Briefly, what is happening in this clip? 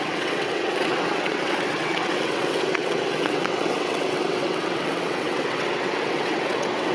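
Steady rain falling on tree foliage.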